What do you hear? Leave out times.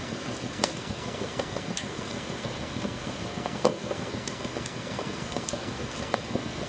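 Wilesco D24 toy steam engine running: a steady hiss with scattered irregular clicks and ticks.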